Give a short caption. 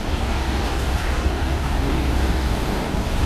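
Steady street traffic noise: an even low rumble with a hiss over it.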